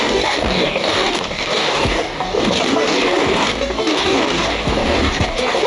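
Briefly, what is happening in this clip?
Sea water sloshing and splashing around a person wading through it, in irregular surges.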